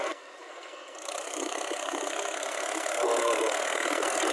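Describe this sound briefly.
Mahindra farm tractor's diesel engine running, pulling away and climbing over a soil mound.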